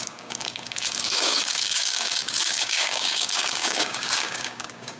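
Foil wrapper of a 2018 Prizm basketball card pack being torn open and crinkled by hand. A dense crackle that starts about a second in and dies away near the end.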